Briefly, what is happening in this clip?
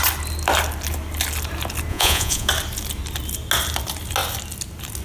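Steel spoon clinking and scraping against a stainless-steel bowl in irregular strokes as a thick, moist filling of ground chana dal and jaggery is stirred and mashed.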